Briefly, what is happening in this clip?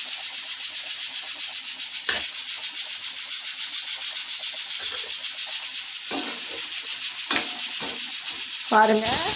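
Marinated yam pieces deep-frying in hot oil.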